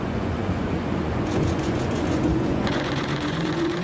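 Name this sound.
street ambience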